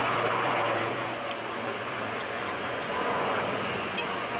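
AgustaWestland AW159 Wildcat helicopter in flight, its rotor and twin turboshaft engines giving a steady rushing drone. The sound is loudest for the first second or so, then fades a little as the helicopter draws away.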